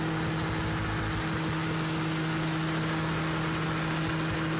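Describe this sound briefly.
Car engine held at high, steady revs during a burnout, over the hiss and squeal of a spinning tyre.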